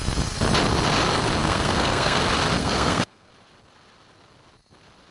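Handheld marble cutter with a diamond blade grinding through a marble slab along a straight-edge, making the final cut of a joint; a loud, dense grinding noise that cuts off abruptly about three seconds in, leaving only a faint low hum.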